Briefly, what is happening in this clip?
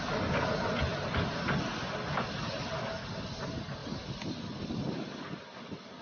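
A 15-inch gauge steam locomotive pulling away.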